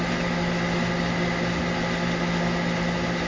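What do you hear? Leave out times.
Steady hum and hiss: a low drone with a fainter high whine above it, holding the same pitch and level throughout.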